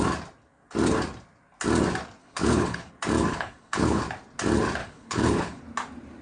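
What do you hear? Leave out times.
Stihl FS 120 brushcutter's two-stroke engine being pull-started.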